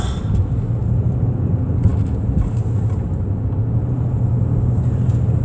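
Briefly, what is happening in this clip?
Steady low rumble of engine and tyre noise from a Cadillac driving along a road, heard from inside its cabin.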